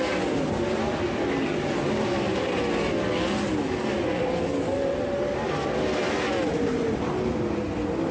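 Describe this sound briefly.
Several 410 sprint car V8 engines race around a dirt oval. Their overlapping notes rise and fall as the cars power down the straights and lift for the corners.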